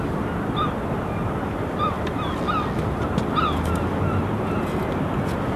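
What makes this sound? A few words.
bird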